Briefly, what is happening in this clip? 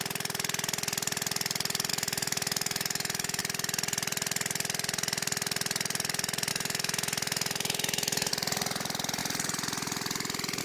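Diesel engine driving a water pump, running at a steady speed, with water gushing from the pump's outlet pipe and splashing onto the ground.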